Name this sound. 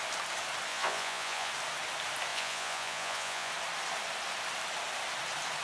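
rain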